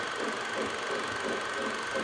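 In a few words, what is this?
model train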